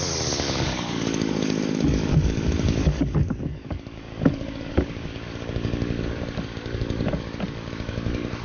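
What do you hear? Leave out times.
Gas string trimmer's engine, loud.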